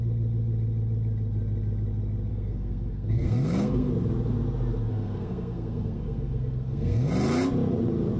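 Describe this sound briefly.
2001 Chevy Suburban's V8 idling through a Flowmaster Delta 50 muffler.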